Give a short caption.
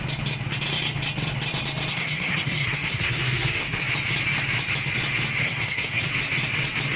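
Modenas Dinamik 120 underbone motorcycle kick-started.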